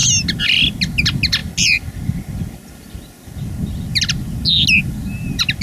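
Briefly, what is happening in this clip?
Common linnet singing.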